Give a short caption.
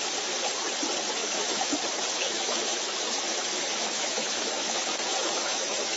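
Shallow, stony creek running steadily over rocks, with a few faint knocks.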